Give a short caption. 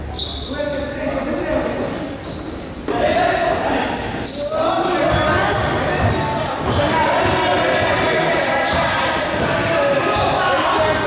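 Basketball game sounds in an echoing sports hall: a ball bouncing on the court floor and sneakers squeaking in short high chirps.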